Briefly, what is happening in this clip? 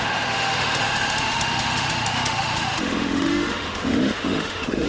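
Dirt bike engine revving up and down, its pitch rising and falling again and again.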